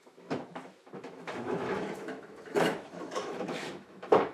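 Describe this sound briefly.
A large oak drop-leaf table being shoved across a concrete floor and its leaves raised. Wooden feet scrape and drag in several spells.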